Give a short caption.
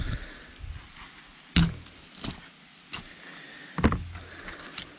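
A fillet knife cutting through a snakehead and hands pulling apart its belly and guts on a cardboard sheet: scattered soft scrapes and wet handling noises.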